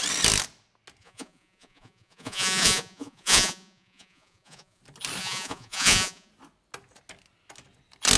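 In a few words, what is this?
impact driver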